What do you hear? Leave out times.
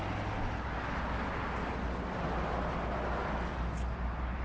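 Steady city street ambience.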